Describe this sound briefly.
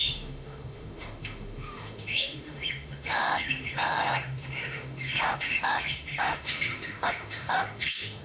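Sun conure chattering.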